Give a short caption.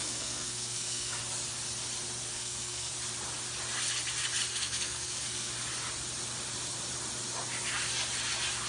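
Pressure washer running, its motor humming steadily under the hiss of the water jet spraying onto a car's body panel.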